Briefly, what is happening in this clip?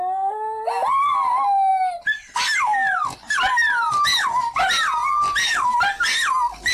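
Miniature Schnauzers howling: one long rising howl opens.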